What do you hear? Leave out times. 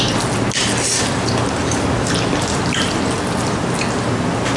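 Close-up eating sounds from someone eating dry pork and rice by hand: wet clicks and squishes of chewing and of fingers working through the food. A few sharp clicks stand out.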